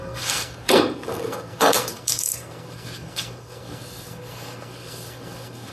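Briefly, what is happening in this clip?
Metal parts and tools clinking as they are handled and set down on a workbench.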